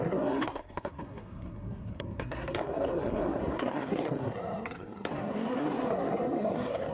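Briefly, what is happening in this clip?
Skateboards in a run of short clips: urethane wheels rolling over concrete and wooden boards, broken again and again by sharp cracks of tail pops, board slaps and landings.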